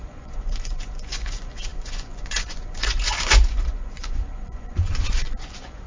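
Pokémon trading cards being handled and moved about over a table mat: several short rustling swishes, the loudest about three seconds in.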